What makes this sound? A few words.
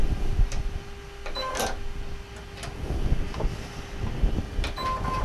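embroidery machine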